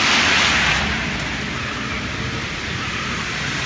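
A car passing on a wet road, its tyre hiss loudest in the first second and then fading as it drives away.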